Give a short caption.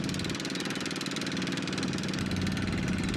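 Single-cylinder diesel engines of two-wheel walking tractors running steadily as they pull loaded rice trailers, with a few short sharp knocks along the way.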